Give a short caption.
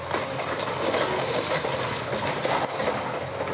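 Caterpillar 329E hydraulic excavator's diesel engine running steadily while its demolition jaw crunches through concrete-block walls, with irregular knocks and clatter of breaking and falling rubble throughout.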